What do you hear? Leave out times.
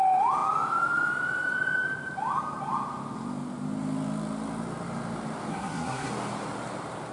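Emergency vehicle siren on a wail: about four cycles, each jumping up quickly and sliding slowly down, growing louder as it approaches.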